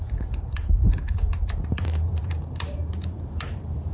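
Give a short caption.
Butane utility lighter being clicked again and again to light fatwood fire starters in a wood-pellet pizza oven.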